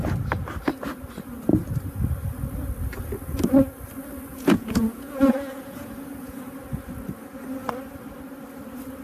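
Honeybees buzzing in a steady hum around an opened hive, disturbed as its boxes are shaken and moved. Several knocks of wooden hive boxes being handled cut through it, the loudest about four and a half seconds in.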